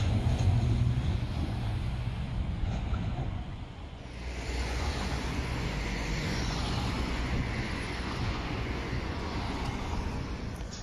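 Trams and cars passing on a city street, a steady low rumble with traffic noise. The sound dips briefly about four seconds in, then goes on with a Pesa Krakowiak low-floor tram moving past alongside cars.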